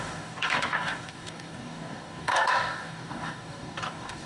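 Stepladder being shifted and climbed: a few short clattering knocks, the loudest about two and a half seconds in, then faint taps.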